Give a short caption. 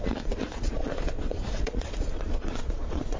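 Close-miked crunching and chewing of a crispy tartary buckwheat snack, a dense, irregular run of crackly crunches as pieces are broken and bitten.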